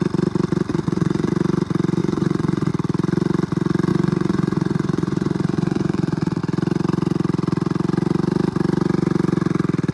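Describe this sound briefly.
Small single-cylinder four-stroke engine of a Honda step-through motorcycle running under load as it is ridden through deep mud.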